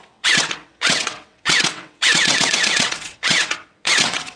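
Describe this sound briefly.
Airsoft gun firing at point-blank range into a clear plastic clamshell package: about a dozen short bursts of rapid fire.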